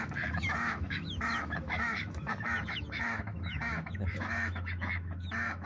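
Domestic ducks quacking over and over, many short calls one after another, a few each second.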